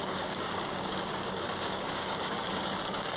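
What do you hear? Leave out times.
Heavy rain falling on a car's glass sunroof, heard from inside the cabin as a steady, dense patter, with a steady low hum underneath.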